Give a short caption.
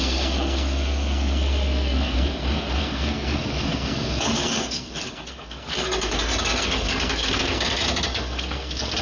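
Hyundai 210 crawler excavator's diesel engine running with a steady low drone, with knocks and rattles of earth and rocks as the bucket dumps into the tipper and digs.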